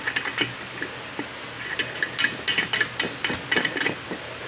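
Irregular light metallic clicks and rubbing of a brass air regulator being hand-threaded onto an SCBA cylinder valve.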